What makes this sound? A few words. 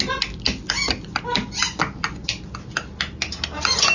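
macaw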